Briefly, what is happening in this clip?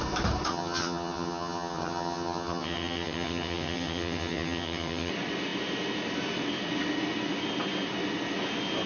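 Steady running noise of an AC-130U gunship's engines, with a few sharp metallic clinks early on as ammunition rounds are handled.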